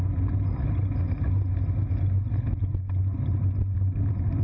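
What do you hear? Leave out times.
Steady low rumble of riding a bicycle, picked up by a camera mounted on the seat post: wind and road vibration through the mount, continuous and unchanging.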